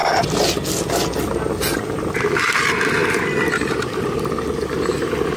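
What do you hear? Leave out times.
Stone pestle grinding red chillies on a flat sil grinding stone: a run of gritty scraping strokes.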